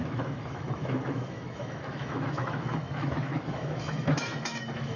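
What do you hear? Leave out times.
Vintage electric tramcar running on street track.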